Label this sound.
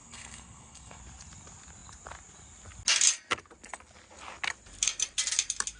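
metal hardware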